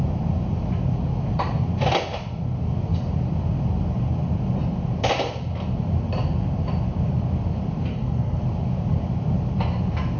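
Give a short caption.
Hydraulic forging press's power unit running with a steady low drone.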